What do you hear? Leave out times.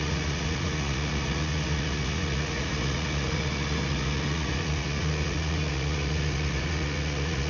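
1961 Piper Colt's 108 hp Lycoming four-cylinder engine and propeller in cruise flight, heard from inside the fabric-covered cabin as a steady drone.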